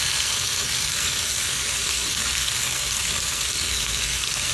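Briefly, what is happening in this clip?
Lamb chops frying in hot oil in a frying pan.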